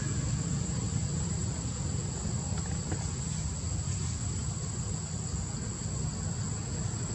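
Insects chirring steadily on one high pitch, over a constant low rumble.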